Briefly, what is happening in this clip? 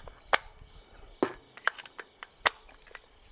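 About ten sharp, irregularly spaced clicks and taps, three of them louder than the rest.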